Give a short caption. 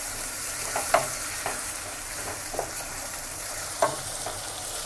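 Onions and capsicum with sauces sizzling steadily in a non-stick wok, with a wooden spatula clicking and scraping against the pan now and then as they are stirred.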